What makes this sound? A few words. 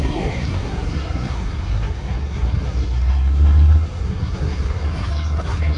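train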